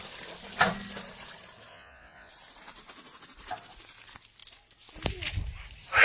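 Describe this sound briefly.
Steel lever-handle borehole hand pump being worked.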